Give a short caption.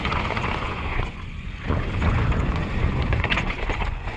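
Mountain bike riding fast down a dirt trail: wind rushing over the camera's microphone and tyres rolling over dirt and loose gravel, with scattered sharp knocks and rattles as the bike hits bumps and stones.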